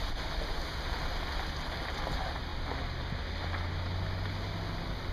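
Wind buffeting the microphone in a low rumble, over a steady rushing hiss of water in a flash-flooded street.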